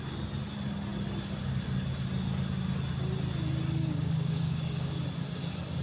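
Road vehicles, a van and cars, driving past with engine and tyre noise. The sound swells to its loudest about four and a half seconds in as the van passes close by.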